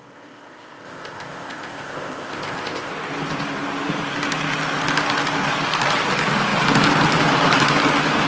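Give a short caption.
Model railway train running along the track towards the microphone: a steady rolling noise of wheels on rails that grows gradually louder as it approaches.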